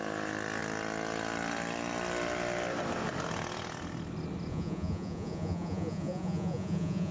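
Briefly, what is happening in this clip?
Vintage two-stroke Vespa scooter engines pulling up a steep hill under load.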